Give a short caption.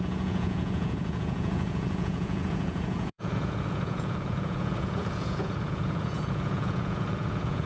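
An engine running steadily at an even speed, with a continuous low hum.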